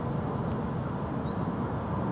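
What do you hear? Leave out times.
Floodwater flowing fast across a submerged road, a steady rushing noise.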